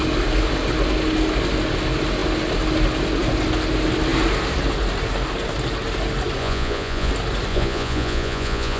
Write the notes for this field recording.
At a small local beer brewery. First: The general atmosphere with sounds of the machines and water pumps. you can find more informations about the location here: Thanks to Thomas the brew master for his kind support. Heinerscheid, Cornelyshaff, Brauerei, In einer kleinen regionalen Brauerei. Zunächst: die allgemeine Atmosphäre mit Geräuschen von den Maschinen und Wasserpumpen. Dank an den Braumeister Thomas für seine freundliche Unterstützung. Heinerscheid, Cornelyshaff, brasserie, Une petite brasserie locale. En premier : L’atmosphère générale avec des bruits de machines et des pompes à eau. Des informations supplémentaires sur ce lieu sont disponibles ici : Nos remerciements au maître brasseur Thomas pour son aimable soutien.